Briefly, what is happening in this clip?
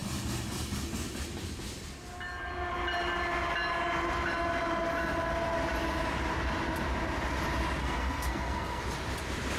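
Freight train of covered hopper cars rolling past, with continuous rolling noise.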